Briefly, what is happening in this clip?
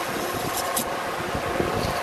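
Wood lathe running with a steady motor whine while a hand-held turning tool cuts the spinning wood, giving a continuous rough scraping with small ticks as shavings come off.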